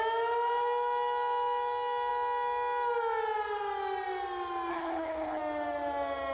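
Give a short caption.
Landert MSL-6 electromechanical civil-defence siren sounding Austria's "Alarm" signal, an up-and-down howl that warns of danger and calls people to seek shelter.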